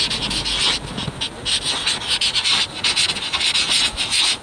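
Permanent marker nib rubbing and scratching across a rough painted wall in quick, irregular strokes as a tag is written.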